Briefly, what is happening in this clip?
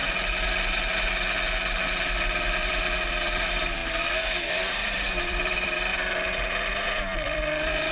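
Yamaha Banshee ATV's two-stroke twin engine running under throttle at a steady cruising pitch, with the pitch dropping briefly and picking up again a few times.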